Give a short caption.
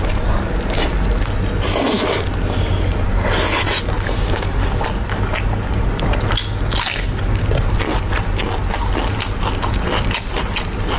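A person biting and chewing tender braised beef off a large bone, close to a clip-on microphone: irregular short clicks, smacks and mouth sounds throughout, over a steady low hum.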